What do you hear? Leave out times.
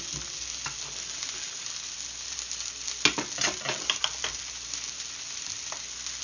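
Seasoned fish fillets, salmon among them, sizzling steadily in oil in cast-iron skillets as they are blackened.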